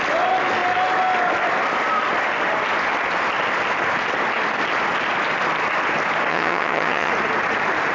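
Large audience applauding steadily, dense clapping that holds at an even level throughout. A single voice calls out briefly over it about half a second in.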